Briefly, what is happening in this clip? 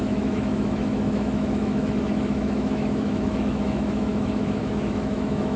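Sawmill machinery running at a steady pitch.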